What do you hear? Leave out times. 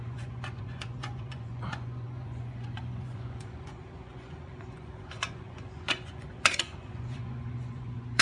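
Hand snips cutting through a thin sheet-steel brake dust shield on a truck's front hub, in many short irregular clicking snips over a steady low hum.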